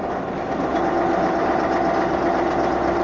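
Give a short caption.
Volvo truck driving, heard from inside the cab: a steady engine drone mixed with road noise, swelling briefly a few times.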